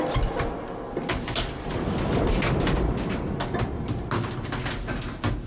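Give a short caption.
Plastic laundry basket being carried and handled, giving irregular knocks, clicks and rattles.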